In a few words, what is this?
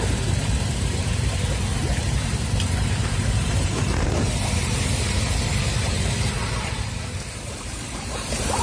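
catfish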